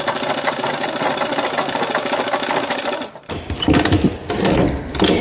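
Flat-bed sewing machine stitching leather, running with a fast, even clatter of needle strokes that stops about three seconds in. A few louder, irregular knocks follow as the work is handled.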